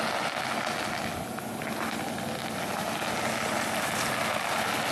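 Lifted Nissan Terrano SUV's engine running low as it backs slowly over gravel, with small crunching ticks from the tyres and loose stones.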